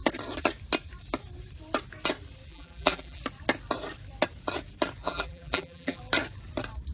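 Metal ladle stirring and scraping chopped aromatics frying in a little oil in a metal wok, with irregular sharp clinks of the ladle on the pan, about two a second, over a light sizzle.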